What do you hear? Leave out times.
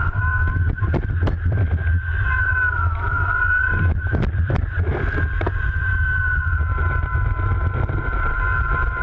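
Water rushing and spraying past a GoPro mounted on a slalom ski as it cuts across choppy water, a heavy low rumble with sharp slaps and knocks from spray and chop hitting the ski. A steady, slightly wavering high whine runs underneath.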